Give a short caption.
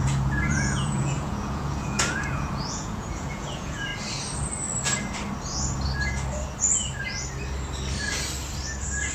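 Wild birds chirping and calling.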